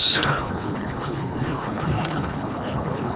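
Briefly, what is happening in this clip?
Crickets chirping in a steady, fast, evenly pulsing trill.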